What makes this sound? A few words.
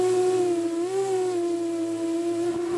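hum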